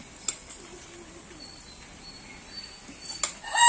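A rooster crows near the end: one loud call on a held pitch that drops away as it ends, over a quiet outdoor background with a couple of faint clicks.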